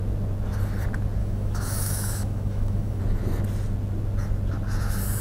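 Pen scratching on paper as a line drawing is made: a few separate strokes, the longest about one and a half seconds in and another near the end, faint over a steady low hum.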